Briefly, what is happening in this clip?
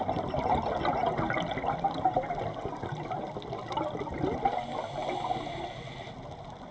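Scuba diver's regulator breathing underwater.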